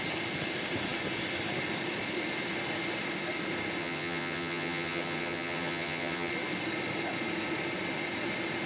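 Steady jet turbine noise from a Boeing 737 Business Jet during pushback: an even rushing roar with a constant thin high whine over it.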